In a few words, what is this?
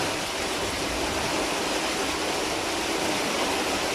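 river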